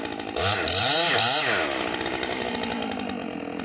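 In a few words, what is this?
chainsaw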